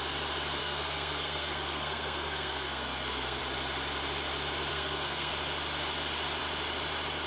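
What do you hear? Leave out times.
Heavy diesel earthmoving machine running steadily under load.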